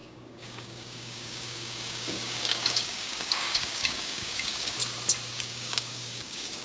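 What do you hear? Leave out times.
Kitchen clatter of dishes and utensils.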